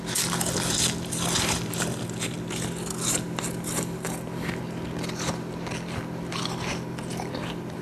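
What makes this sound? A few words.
ice chewing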